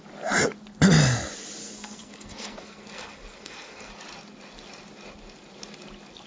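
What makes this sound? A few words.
water splash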